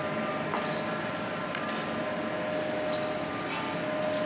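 CNC woodworking lathe running steadily, a constant machine hum with a high whine over it. Two light clicks come about a second apart early in the sound.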